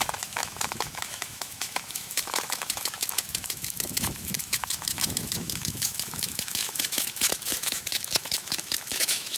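Papery wasp-nest comb crackling and snapping as fingers pry larvae and pupae out of the cells: a dense run of sharp, irregular clicks with duller rustling in between, stopping suddenly near the end.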